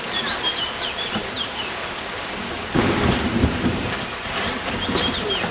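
Steady rushing of river water, with small birds chirping in short runs about half a second in and again near the end, and a louder low rumble for under a second midway.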